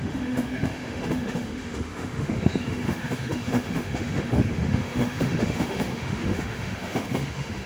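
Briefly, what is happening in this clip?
Passenger train coaches rolling past on the track, their wheels clicking over the rail joints in a steady clickety-clack.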